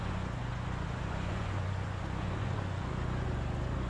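Motorcycle engine running steadily at low revs as the bike moves slowly through floodwater flowing across the road, over a steady rush of water.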